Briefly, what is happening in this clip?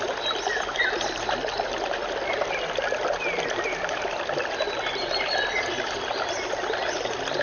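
Shallow rocky forest stream burbling and trickling over stones and pebbles, heard close to the water.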